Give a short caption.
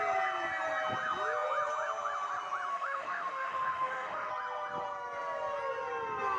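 Several fire-truck sirens wailing at once, their pitches rising and falling out of step with each other.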